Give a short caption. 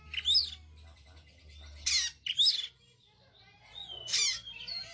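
Oriental magpie-robin singing in its aggressive fighting mood: loud, sharp whistled bursts and harsh calls, the rough "tembakan" that kacer fanciers prize, broken by fast rattling trills and short pauses.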